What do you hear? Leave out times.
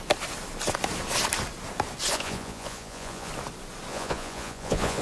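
Footsteps on snow.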